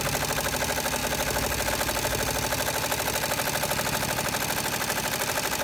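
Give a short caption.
Multi-needle embroidery machine stitching a monogram into a quilted duffle bag.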